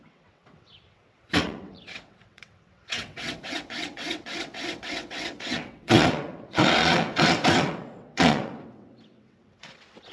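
A power driver running in bursts as it drives screws through a steel siding panel into the wall framing, the motor tone pulsing about four times a second and then running in longer loud bursts. There is a sharp knock on the panel about one and a half seconds in.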